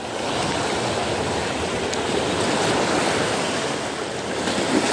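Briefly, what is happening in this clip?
Small sea waves washing in over rocks and pebbles at the water's edge.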